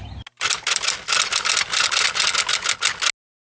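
A rapid run of sharp, even clicks, about ten a second, lasting under three seconds and cutting off suddenly. It is an edited-in transition sound between clips.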